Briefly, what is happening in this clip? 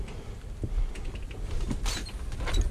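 Steel safety chain clinking and scraping against rock as a gloved climber grips and pulls on it: a run of sharp, irregular clicks and knocks over a low rumble.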